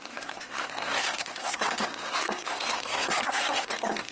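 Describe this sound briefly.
Brown kraft packing paper crumpling and crinkling as it is pulled aside in a cardboard shipping box, with cardboard boxes being handled.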